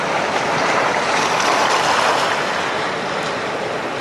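Steady wash of sea waves, easing off slightly toward the end.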